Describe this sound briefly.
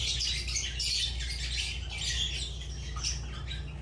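Fischer's lovebirds chattering and squawking without a break, in shrill, high-pitched, rapid chirps and screeches.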